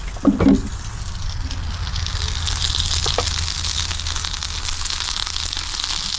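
Sausages sizzling and spitting in a cast iron pan over a wood fire, the sizzle swelling up about two seconds in. There is a short knock about half a second in.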